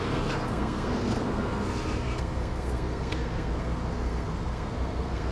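Kenworth semi-truck's diesel engine idling steadily, with a few light clicks and knocks from someone climbing into the cab.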